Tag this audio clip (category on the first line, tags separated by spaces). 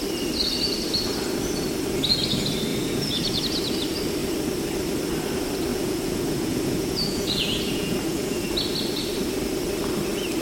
Soundscapes > Nature
artistic-intervention phenological-recording nature modified-soundscape natural-soundscape Dendrophone weather-data field-recording sound-installation raspberry-pi